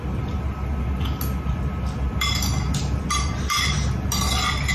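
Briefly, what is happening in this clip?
Metal spoon clinking and scraping against a plate as the last of the food is gathered up, in irregular sharp clinks with a brief ring.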